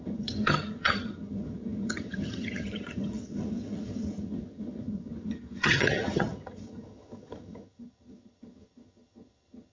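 Liquid pouring from a glass jar into a small plastic cup, with a couple of light clinks early on, then a loud knock as the glass is set down on the table about five and a half seconds in. After that, only faint small clinks and handling sounds.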